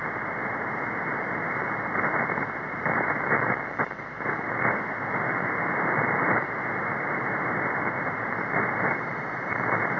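Shortwave receiver tuned to 4625 kHz upper sideband, giving steady, narrow, telephone-like hiss with irregular crackles of static. No steady buzzing tone stands out of the noise.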